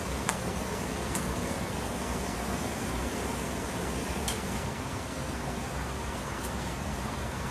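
Steady rushing background noise of a commercial kitchen, with a few light clinks of metal tongs against a stainless steel sauce bowl.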